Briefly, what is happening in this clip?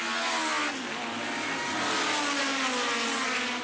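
Several historic open-cockpit sports-racing cars running at speed. Their engines climb in pitch and drop sharply again and again as they change gear and pass by.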